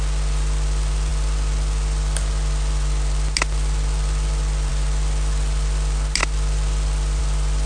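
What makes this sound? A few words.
mouse click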